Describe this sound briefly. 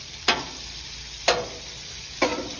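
Pancakes sizzling on a flat-top griddle, with a metal spatula scraping and clicking against the steel plate as it slides under them and flips them.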